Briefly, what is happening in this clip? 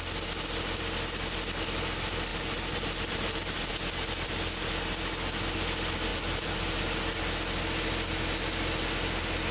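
Shielded metal arc (stick) welding on a 4-inch steel pipe joint: the electrode's arc crackles and sizzles steadily as the bead is run, over a steady low hum of running machinery.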